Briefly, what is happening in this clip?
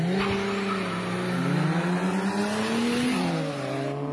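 Car engines revving hard and accelerating at a street drag race, their pitch climbing and dropping again and again.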